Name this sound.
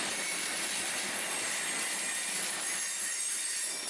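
freight train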